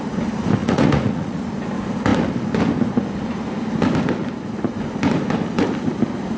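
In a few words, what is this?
fireworks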